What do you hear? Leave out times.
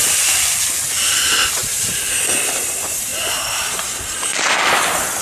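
Firework fizzing and crackling.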